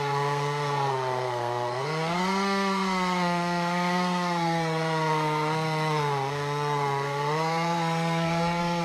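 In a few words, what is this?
chainsaw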